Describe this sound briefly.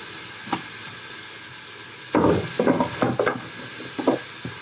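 Bathroom sink tap running: a steady hiss of water.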